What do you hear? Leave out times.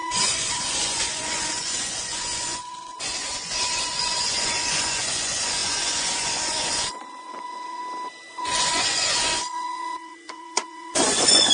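Table saw running and cutting a hardwood board in several passes, broken by short gaps.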